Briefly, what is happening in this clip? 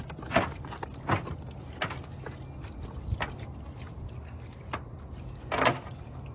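Fishing net being hauled wet into an aluminium jon boat: irregular splashes and knocks.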